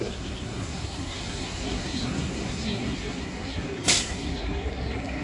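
A flock of sparrows chirping busily and constantly over a low engine rumble. About four seconds in, a short, loud hiss of a bus's air brakes.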